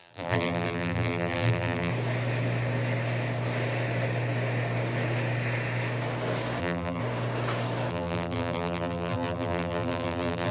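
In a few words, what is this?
roll former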